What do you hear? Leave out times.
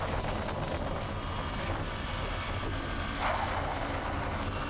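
Steady rumble of a moving motorcycle, engine drone mixed with wind on the microphone.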